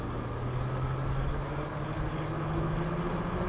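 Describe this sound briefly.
Lyric Graffiti e-bike riding along a paved road: a steady rumble of tyres and wind noise, with the electric motor's faint whine rising slowly in pitch as the bike picks up speed.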